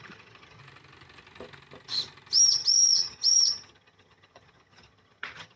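Steam whistle on the boiler of a Jensen #65 live steam engine, blown in four high, clear toots about halfway through: one short, then three longer ones in quick succession. Before them the small engine runs faintly and evenly.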